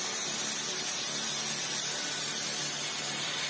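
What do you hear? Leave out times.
Homemade circular-saw sawmill cutting lengthwise through a wooden beam: a Lifan engine runs steadily under load, driving a large saw blade, with the hiss of the blade in the wood.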